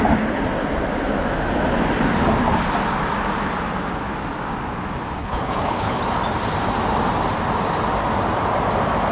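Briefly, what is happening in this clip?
Road traffic crossing a concrete bridge: steady tyre and engine noise.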